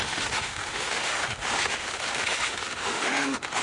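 Inflated latex modelling balloons rubbing against each other and against the hands as they are twisted and pressed together at a joint, a continuous scratchy rubbing sound.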